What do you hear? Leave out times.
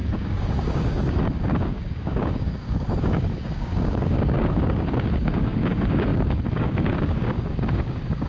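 Wind buffeting the microphone of a motorcycle at road speed, a steady gusty rush with the bike's engine and tyre noise underneath.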